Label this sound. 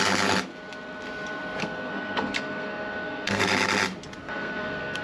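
welder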